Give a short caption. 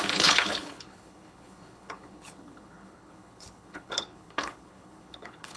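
Wooden Lincoln Logs toy pieces clicking and knocking against each other as they are picked from a pile and fitted onto a small log frame on a tabletop.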